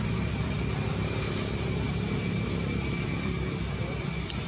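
Steady low rumbling background noise with a faint, steady high whine, and one brief click about four and a half seconds in.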